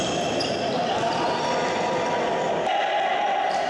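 Futsal game in a large indoor sports hall: the ball being kicked and bouncing on the court, and players calling out, all echoing in the hall. The sound changes abruptly about three seconds in.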